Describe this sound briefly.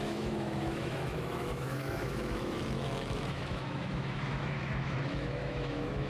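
Several dirt-track Sportsman modified race cars running hard together, their V8 engines loud and continuous, with the engine notes rising and falling as cars throttle through the turn and pass by.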